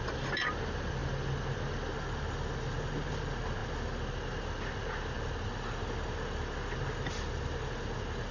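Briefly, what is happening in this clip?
Car engine idling steadily.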